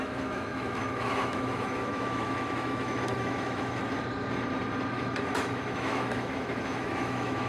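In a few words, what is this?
lathe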